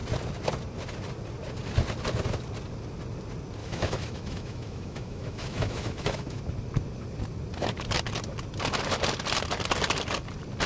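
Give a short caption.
Kitchen sounds at a pan on the cooktop.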